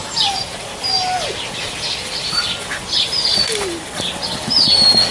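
Birds chirping and singing: many short high chirps and a few sliding whistled notes. A sharp click comes a little past the middle, and a few soft low thuds come near the end.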